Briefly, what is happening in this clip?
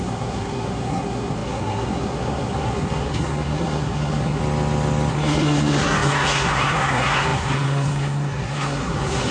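Engine of a towable wood chipper running steadily at speed.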